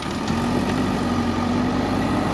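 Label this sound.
backhoe loader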